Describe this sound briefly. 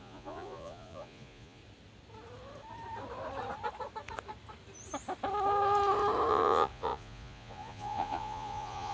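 Backyard hens clucking and calling as they feed: soft scattered clucks, with a few longer held calls.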